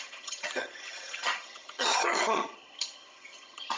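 A man coughing and breathing hard, with short puffs of breath and one loud cough about two seconds in, from the burn of a large habanero pepper he has just eaten.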